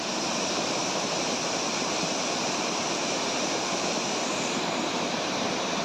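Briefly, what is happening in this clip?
Muddy flash-flood water rushing through a river channel: a steady, loud rush of churning water that shifts slightly in tone a few times.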